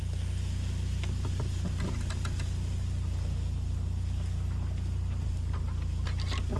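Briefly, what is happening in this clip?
A vehicle engine running steadily while it tows a chained pine log across leaf-covered ground, with a scraping hiss and scattered clicks and snaps from the chain and the dragging log.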